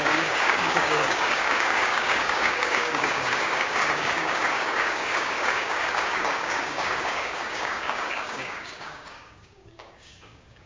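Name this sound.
applause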